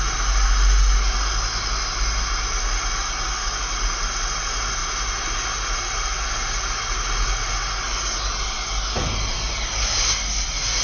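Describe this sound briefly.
Gas brazing torch flame hissing steadily while it heats an aluminium-to-copper refrigerant tube joint.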